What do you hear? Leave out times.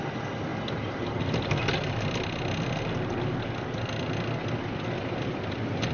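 Miniature ride-on garden railway train running over its track, with a steady rumble of wheels on rail.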